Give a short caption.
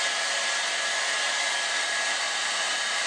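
Hand-held hair dryer running steadily on a constant setting, a rush of air with a thin high whine over it.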